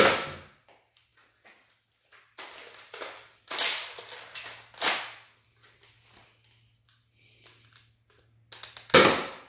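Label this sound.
toy blaster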